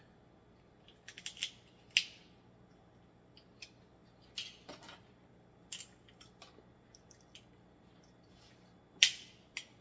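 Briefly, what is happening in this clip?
Snow crab leg shells cracked and snapped apart by hand: a scattering of short, sharp cracks and clicks.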